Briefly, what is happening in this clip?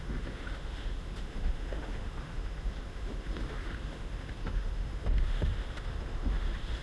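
Kayak paddle strokes dipping and splashing in calm lagoon water, under a steady rumble of wind on the microphone, with a few louder gusts.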